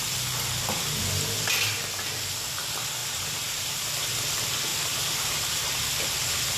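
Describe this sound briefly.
Mud crabs deep-frying in a wok of hot oil, a steady sizzle. A metal ladle stirs them, with a few sharp knocks against the wok.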